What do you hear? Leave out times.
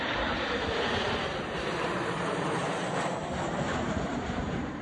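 Six Kawasaki T-4 jet trainers passing low overhead in delta formation: loud, steady turbofan jet noise, with a high whine that slowly falls in pitch as they go by.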